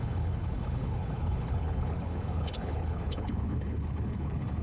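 Cessna 172's engine and propeller running steadily, heard from inside the cabin as a loud, even drone with a low hum. There are a couple of faint clicks about halfway through.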